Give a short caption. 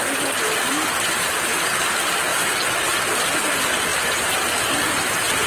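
Heavy rain pouring down steadily, an even, dense wash of downpour noise.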